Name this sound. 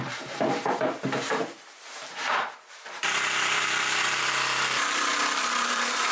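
impact driver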